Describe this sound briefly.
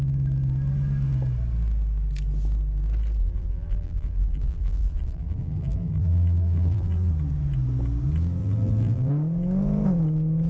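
Supercharged BMW M3 engine and exhaust heard from inside the cabin under way.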